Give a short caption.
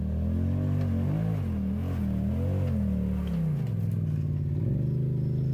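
Side-by-side UTV engine revving up and down over and over under load as it climbs a rock ledge.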